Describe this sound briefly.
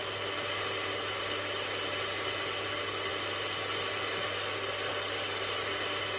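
Benchtop mini milling machine running steadily with a low hum, its spindle turning a 2.6 mm drill being fed through a small metal part.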